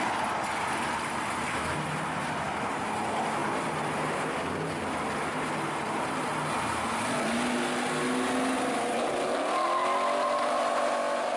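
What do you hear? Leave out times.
Cars with their engines running drive past at low speed.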